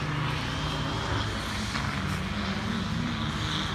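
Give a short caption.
Engines of tuned racing tractors running on a dirt speedway track. A steady low engine note runs throughout.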